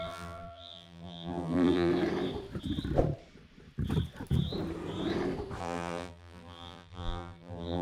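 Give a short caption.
Two bears fighting, roaring and growling loudly in several long bouts with short pauses between them.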